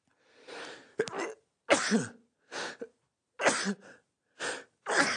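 A man having a sneezing fit: a drawn-in breath, then about six sharp sneezes in quick succession, roughly one a second.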